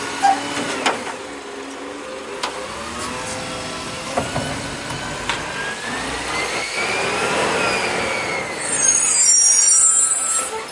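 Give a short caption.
Isuzu 240-350 side-loader garbage truck's six-cylinder diesel running, rising in pitch as the truck pulls forward and falling away as it slows, with a few clanks.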